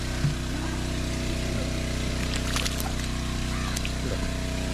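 Small petrol-engine water pump running steadily, pumping water out of a pit being drained for fish.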